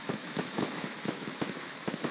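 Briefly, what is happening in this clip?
Fireworks crackling stars bursting overhead: a dense, continuous crackle of many small rapid pops, like heavy rain.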